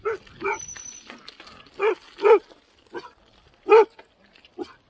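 A short-coated dog barking repeatedly at close range, about seven short barks with the loudest about two and four seconds in.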